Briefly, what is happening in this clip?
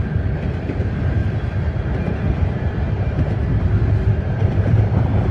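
Long freight train of double-stack container cars rolling past, a steady rumble of wheels on rail.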